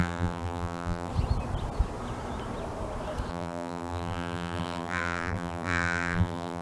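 Crow cawing: one harsh caw near the start, then three more in quick succession near the end.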